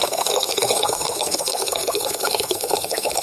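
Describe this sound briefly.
Air from a deflating balloon jetting out through a pen tube under water, a steady fizzing bubbling and gurgling as it pushes a small model boat along.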